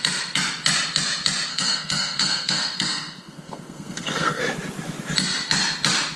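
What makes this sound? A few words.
hammer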